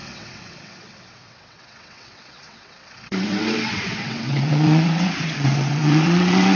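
Off-road 4x4 engine revving. A fading engine note for the first three seconds cuts suddenly to a much louder stretch of repeated revs, each rising in pitch and dropping back.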